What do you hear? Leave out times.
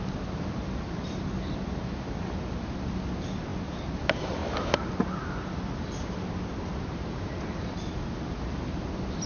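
Water flowing under and around thin creek ice, heard as a faint, even wash.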